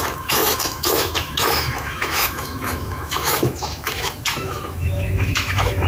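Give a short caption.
Close-up eating sounds: chewing, crunching and lip smacks as fried fish and noodles are eaten by hand, with wet clicks from the fingers and tray.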